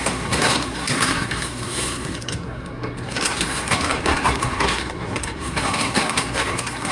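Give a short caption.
Plastic bag of dry egg noodles crinkling as the noodles are shaken out into a pot of soup, with a spoon stirring in the pot: an uneven run of rustles and light clicks with short pauses.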